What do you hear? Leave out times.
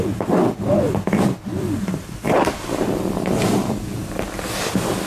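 Long acrylic nails scratching and rubbing across fabric sofa upholstery while a Maine Coon cat swats and lunges at them.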